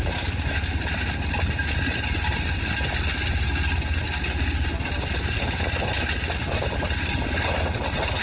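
A motor vehicle's engine running steadily at a low drone, with the light clatter of a pair of bullocks' hooves and a racing cart's wheels on a dirt track.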